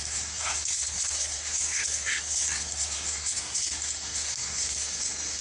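Leashed dogs giving a few short whines or yips during a play greeting, with scattered brief scuffs and clicks.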